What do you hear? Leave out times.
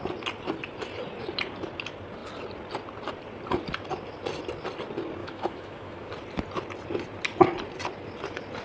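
A person chewing and biting food close to the microphone, with many irregular mouth clicks.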